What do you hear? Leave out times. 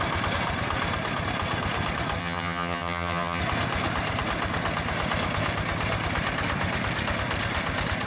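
Single-cylinder Yanmar diesel engine of a Quick G1000 walk-behind hand tractor running steadily with a fast, even firing beat as the tractor pulls through a flooded rice paddy.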